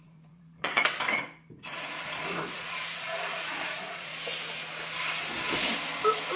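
Kitchen pull-down faucet turned on about two seconds in, water spraying into the sink basin with a steady hiss. Just before, a short clatter, as of a plastic cup set down in the sink.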